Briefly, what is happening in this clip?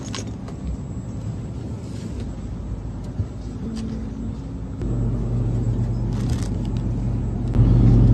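Supermarket ambience.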